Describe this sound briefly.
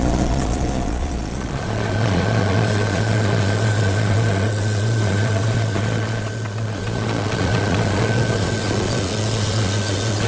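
Log-handling crane's machinery running steadily.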